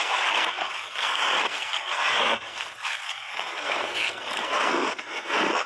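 Close-up chewing of crunchy refrozen pink berry shaved ice: a run of loud, irregular crunches, one after another every half second or so.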